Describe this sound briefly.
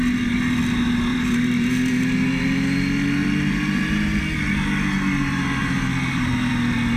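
Triumph Daytona 675's three-cylinder engine running hard at high revs, heard from on the bike.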